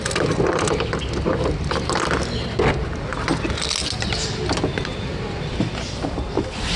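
A bunch of keys jangling and a key clicking and turning in the driver's door lock of a 2004 Mahindra Scorpio, opened by key rather than remote, with scattered short clicks and rattles.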